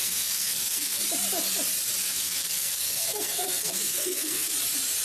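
Handheld pump-up pressure sprayer giving a continuous loud hiss as it sprays a fine jet of used motor oil.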